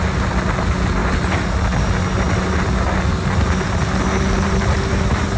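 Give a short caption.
Honda CB1000R's inline-four engine running at highway speed under loud wind noise on the microphone.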